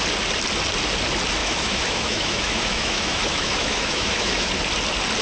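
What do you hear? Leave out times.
Stream water running steadily: an even, unbroken rushing hiss that is strongest in the upper range.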